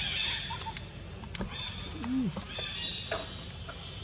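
Macaques squealing: three short high-pitched calls, one at the start, one about two seconds in and one about three seconds in. Between the last two comes a brief low call that rises and falls, and a couple of sharp clicks fall in the first two seconds.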